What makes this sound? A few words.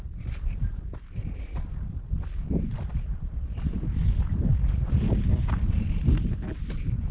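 footsteps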